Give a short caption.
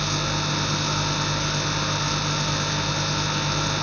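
Steady low electric hum over a faint even hiss, from the tank's aquarium air pump.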